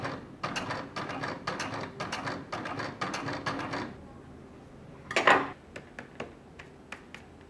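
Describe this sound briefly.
Sharp taps and knocks.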